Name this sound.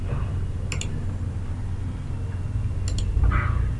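computer mouse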